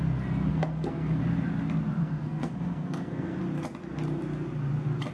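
A steady low motor drone, with scattered sharp clicks and taps as a small cardboard lens box is handled and its lid worked open.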